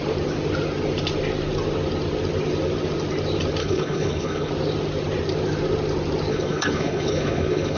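Aquarium filter running: a steady low hum with a watery hiss, and a single sharp click about six and a half seconds in.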